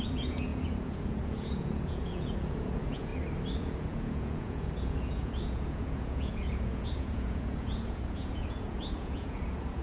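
Small birds chirping in short, scattered calls, over a steady low rumble.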